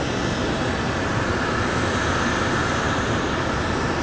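Jet engines of a Boeing 747-409 LCF Dreamlifter running at takeoff power as it rolls down the runway, heard across the airfield as a steady, even rush of engine noise.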